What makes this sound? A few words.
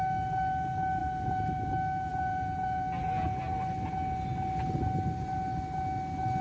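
crossing alarm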